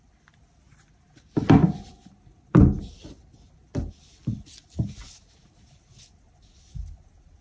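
Hands handling a phone box and its contents: two sharp knocks about a second apart, then several softer taps with light rustling of packaging.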